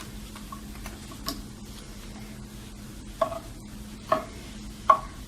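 Whole peeled garlic cloves dropped by hand onto raw vegetables in a pot, making four light taps over a faint steady hum.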